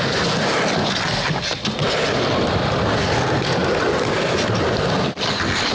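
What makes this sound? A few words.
skateboard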